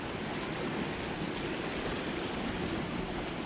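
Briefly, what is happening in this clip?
Steady rush of churning white water tumbling through a canal channel, an even hiss with no letup.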